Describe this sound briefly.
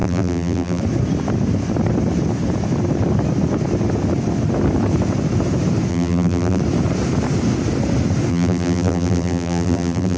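Ocean surf breaking and washing up a sandy beach, with wind buffeting the microphone.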